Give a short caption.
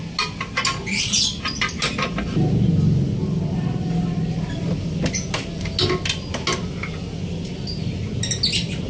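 A wrench and other hand tools clink and tap irregularly against the metal of a scooter's exhaust mounting bolts as they are worked on, over a steady low hum.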